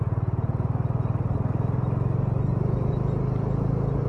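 Bajaj Dominar motorcycle's single-cylinder engine running at low revs, with a steady rapid thudding beat.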